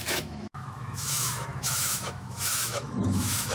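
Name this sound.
slime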